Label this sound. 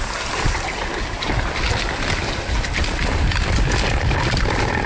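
wind noise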